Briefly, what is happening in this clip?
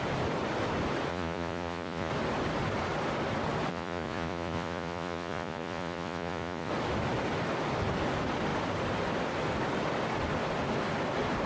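Steady rush of a shallow, rocky mountain creek flowing over stones.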